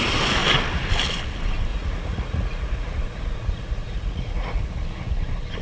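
Wind rumbling on the microphone over small surf washing through the shallows, with a wave hissing in about a second in and another near the end.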